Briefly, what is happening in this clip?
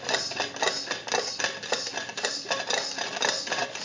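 Clicks and knocks as the spray-gun fittings and paint bottle are handled.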